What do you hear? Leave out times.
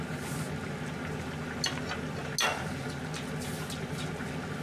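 Dishes and kitchen utensils clattering as plates are picked up and set down.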